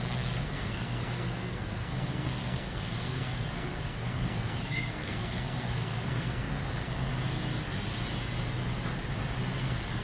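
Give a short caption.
Steady low rumble of road traffic.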